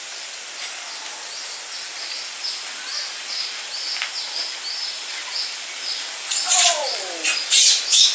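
Small birds chirping over and over with short, high notes. Near the end, louder scraping or rustling noises come in several quick bursts, along with a single falling call.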